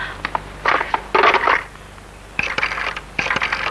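A telephone handset being picked up and the phone dialled: a series of clicks and rattling bursts.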